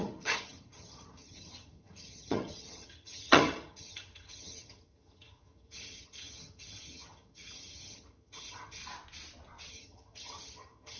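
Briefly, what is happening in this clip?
Aerosol can of black spray paint hissing in many short bursts as it is sprayed onto the engine-bay frame.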